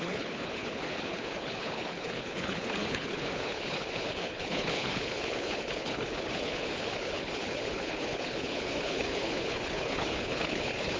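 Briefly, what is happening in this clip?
Wind rushing over the bike-mounted action camera's microphone as the bicycle coasts downhill at high speed.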